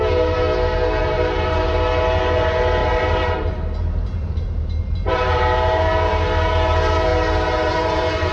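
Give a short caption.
Diesel locomotive air horn sounding a multi-tone chord at a grade crossing.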